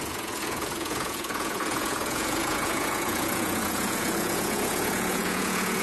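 Sonalika DI 750 III tractor's diesel engine running steadily, growing louder about one and a half seconds in.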